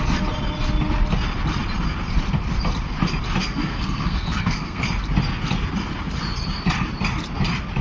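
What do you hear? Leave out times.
Container wagons of a goods train rolling past close by.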